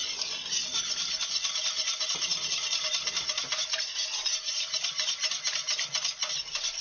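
A wire whisk beating a creamy sauce in a stainless steel skillet: a fast, even run of metal strokes scraping and tapping against the pan as sour cream is whisked in.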